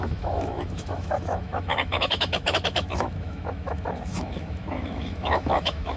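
Meerkats calling in rapid pulsed chatter, about ten pulses a second, while crowding around watermelon pieces. It comes in two bouts: a longer, louder one about two seconds in and a shorter one near six seconds.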